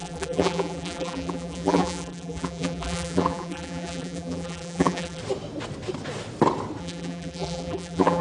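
Tennis rally: a ball struck back and forth by rackets, six sharp hits about a second and a half apart, with fainter taps between them.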